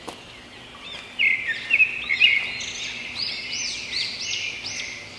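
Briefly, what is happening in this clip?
Several songbirds singing.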